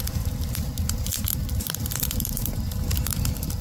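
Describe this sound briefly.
Wood fire crackling faintly, with irregular sharp pops over a low rumble.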